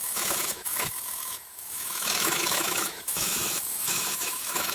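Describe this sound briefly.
Turning tool cutting a spinning glued-up wood blank on a wood lathe.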